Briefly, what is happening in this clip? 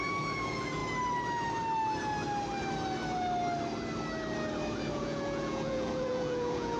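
A fire engine's siren heard from inside the cab.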